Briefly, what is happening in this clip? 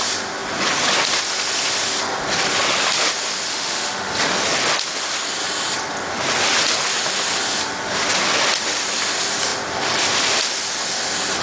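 Pulses of compressed air from a Pulsair probe bursting up through fermenting red grape must and its cap, churning and splashing.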